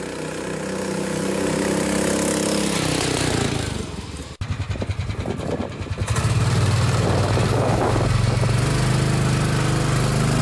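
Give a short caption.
301cc single-cylinder gasoline engine of a converted 1972 Taylor-Dunn utility cart with a CVT transmission.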